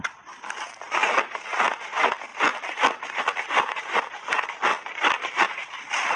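Teeth biting and crunching through a frozen blueberry ice block coated in matcha powder: a fast run of crisp crunches, about three a second, starting a moment in.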